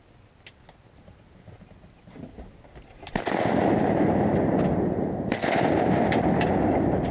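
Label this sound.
shotgun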